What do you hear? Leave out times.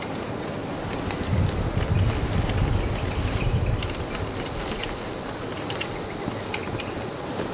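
Chorus of insects chirring steadily in a single high, shrill band.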